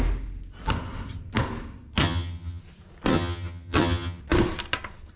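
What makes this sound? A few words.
hammer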